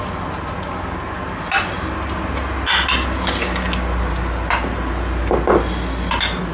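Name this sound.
spoon and bowl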